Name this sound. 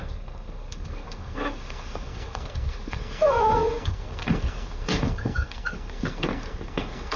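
cat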